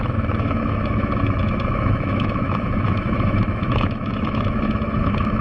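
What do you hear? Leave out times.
Yamaha TW200's single-cylinder four-stroke engine running steadily as the motorcycle rides over a rocky dirt trail.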